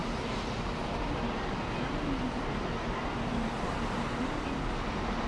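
Steady vehicle rumble with an even hiss, holding the same level throughout.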